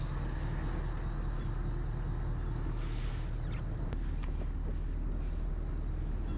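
Fishing boat's engine running steadily with a constant low hum. A short rush of hiss comes a little past halfway, and a couple of light clicks follow.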